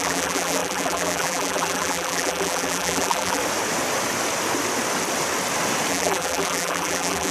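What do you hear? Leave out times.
Small, fast mountain stream rushing steadily over rocks in whitewater, running high for its size.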